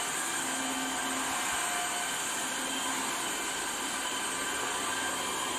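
Cordless stick vacuum cleaner running steadily as it is pushed over a tiled floor: a constant hiss of rushing air with faint steady motor tones.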